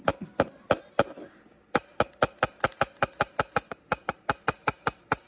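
Rapid sharp tapping, about four taps a second, as a dish is tapped to knock dried refined gold powder into a plastic cup. The tapping pauses briefly about one and a half seconds in.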